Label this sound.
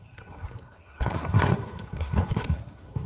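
mountain bike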